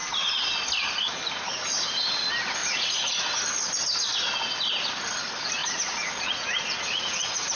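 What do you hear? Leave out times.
Several songbirds singing and calling at once: quick chirps, twitters and short sweeping notes throughout.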